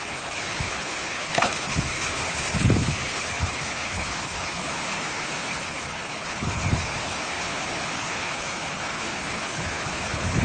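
Water pouring and splashing steadily onto a phone in a plastic container, with a few dull handling bumps and a click.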